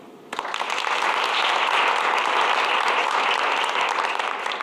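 A roomful of people applauding, a dense patter of many hands clapping that starts about half a second in.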